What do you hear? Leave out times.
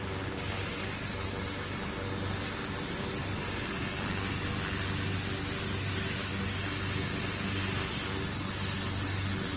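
Helicopter running steadily: a rotor and engine drone with a thin high turbine whine that drifts slightly lower in pitch.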